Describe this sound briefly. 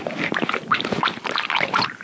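Squishy rubber stress ball squeezed and kneaded in the hand close to the microphone.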